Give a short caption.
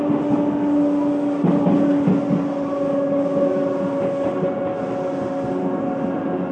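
On-board running sound of an Odakyu 1000-series electric train: a steady traction motor and gear whine that slowly falls in pitch as the train eases off speed. Now and then the wheels clack over rail joints.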